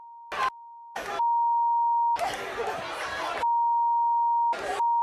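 Television censor bleep, a steady single beep tone held over stretches of a man's shouting to mask profanity. It is cut several times by short bursts of voices, and gets louder from about one and a half seconds in.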